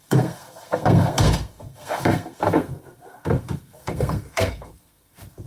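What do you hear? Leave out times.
Denim fabric being handled and smoothed over an embroidery hoop by hand.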